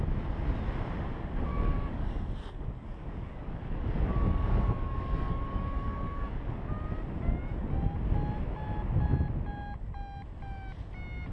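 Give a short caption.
Wind buffeting the microphone of a camera on a flying paraglider pilot. Over it a variometer sounds.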